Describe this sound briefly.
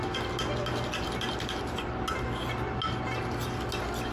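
Metal spoon stirring a thick berbere-and-butter sauce in a ceramic plate.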